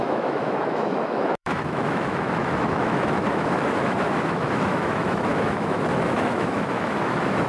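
Jet engine noise of an Airbus A321neo climbing out after take-off breaks off abruptly about one and a half seconds in. A steady rushing noise with wind on the microphone follows as an ATR 72-600 turboprop approaches to land.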